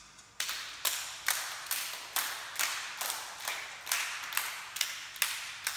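A steady beat of sharp strikes, a little over two a second, each ringing out briefly in the echo of a large gymnasium hall.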